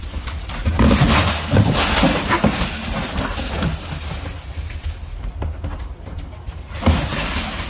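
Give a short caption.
Shredded paper Easter grass in a cardboard box, rustling and crackling in irregular bursts as a toddler grabs handfuls and throws them.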